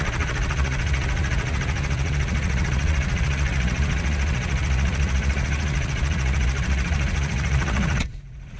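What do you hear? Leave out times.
Steady engine and rotor noise of a Robinson R44 helicopter in flight with a low hum, heard through an open door.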